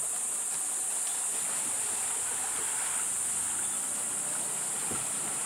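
Motorboat engine running steadily, with water rushing along the hull as the boat pushes through floating water hyacinth.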